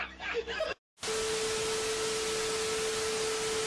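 A man's loud laughter for about the first second, cut off abruptly. After a moment of silence comes a TV-static hiss with a steady tone running through it.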